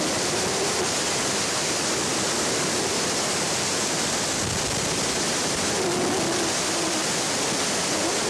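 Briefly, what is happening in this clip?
Freefall wind rushing over the camera's microphone.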